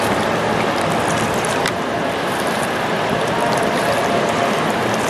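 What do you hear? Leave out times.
Passing inland motor tanker's engine humming faintly as a steady tone that sinks slightly in pitch, under a constant rush of river water and wind. A few small clicks are scattered through it.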